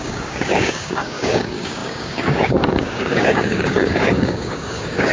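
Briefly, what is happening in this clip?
Ice skate blades gliding and scraping over natural lake ice, with repeated irregular scraping strokes as the skater pushes off.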